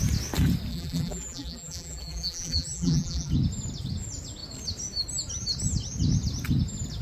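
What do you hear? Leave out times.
Many small songbirds chirping and singing together, a dense run of short quick high notes with no pause, over irregular low rumbles.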